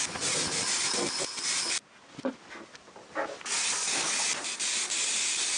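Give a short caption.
Aerosol spray-paint can hissing in long sprays.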